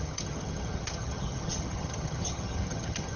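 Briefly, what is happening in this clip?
Wood fire crackling: irregular sharp pops and snaps over a steady hiss.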